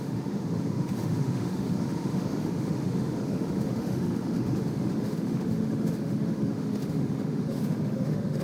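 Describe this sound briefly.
Cessna 404's twin piston engines and propellers heard from the cockpit: a steady droning hum on final approach.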